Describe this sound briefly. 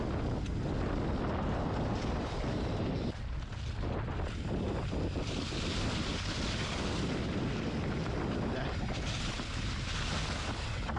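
Wind buffeting the microphone over the steady rumble and rattle of a mountain bike rolling fast down a rough dirt trail, with frequent small knocks from bumps.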